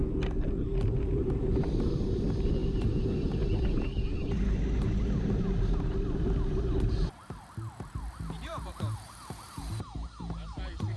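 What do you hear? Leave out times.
Wind buffeting a camera moving along with bicycles, a heavy low rumble.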